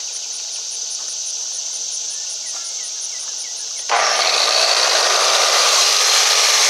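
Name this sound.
angle grinder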